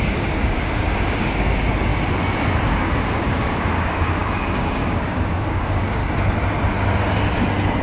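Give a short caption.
Renfe series 465 Civia electric commuter train (built by CAF) passing slowly, with wheels running on the rails and a low electric hum.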